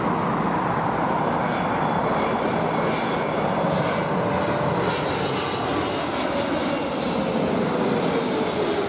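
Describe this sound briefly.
Jet airliners on final approach passing low overhead.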